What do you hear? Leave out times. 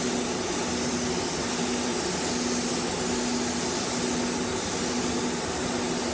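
Gravity-feed paint spray gun hissing with compressed air as a car panel is sprayed, over the steady hum of the spray booth's fans.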